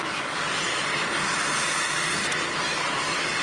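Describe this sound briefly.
Steady hiss from a pot of thick sadza (maize-meal porridge) cooking on a gas stove, with faint soft scrapes of a wooden spoon smoothing it.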